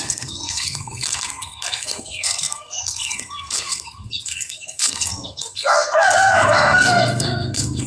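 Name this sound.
rooster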